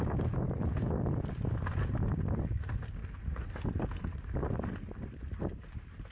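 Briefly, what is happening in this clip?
Electric mountain bike riding down a rough trail: wind rushing over the microphone, tyres on dirt and the bike rattling and knocking over bumps.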